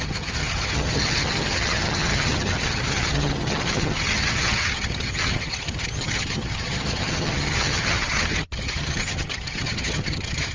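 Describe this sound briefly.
Radio-controlled car racing, heard from a camera on its own spoiler: a high motor whine rises and falls several times over heavy wind and road noise on the microphone.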